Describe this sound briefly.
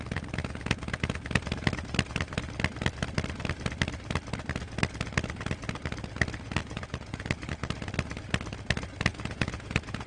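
Harley-Davidson Forty-Eight's air-cooled V-twin running through loud Vance & Hines exhausts under way, a rapid, unbroken stream of exhaust pulses.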